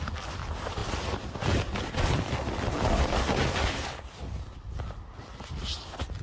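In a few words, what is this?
handling noise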